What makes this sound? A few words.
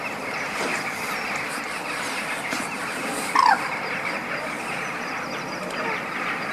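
bird calls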